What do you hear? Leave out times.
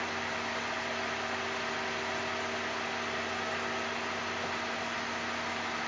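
Freightliner M2 106 Johnston RS655 street sweeper truck idling, a steady, unchanging engine hum.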